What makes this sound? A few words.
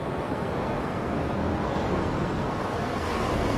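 ocean waves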